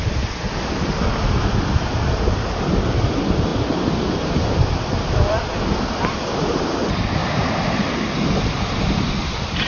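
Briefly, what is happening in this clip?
Ocean surf with wind buffeting the microphone.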